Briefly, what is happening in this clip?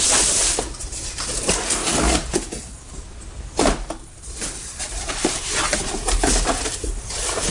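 A cardboard shipping box being opened and unpacked by hand: rustling and scraping of cardboard and packing.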